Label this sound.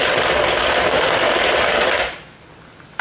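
toy robot motor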